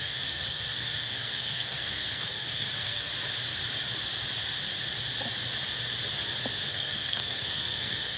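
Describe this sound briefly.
Steady chorus of insects making a continuous high drone, with a few short, faint rising chirps and occasional faint ticks over it.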